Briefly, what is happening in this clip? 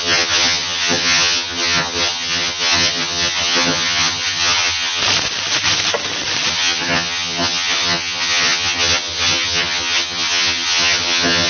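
Ripe red chillies frying in hot oil in a nonstick pan: a steady sizzle with a dense, fine crackle. A ladle stirs them now and then.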